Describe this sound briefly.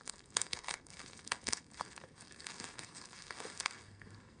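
Bubble wrap and a clear plastic bag crinkling and rustling as they are handled and pulled away.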